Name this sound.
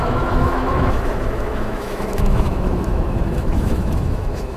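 e-bike riding noise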